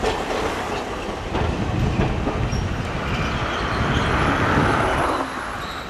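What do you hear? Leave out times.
Hiroden (Hiroshima Electric Railway) tram car 353 running along street track.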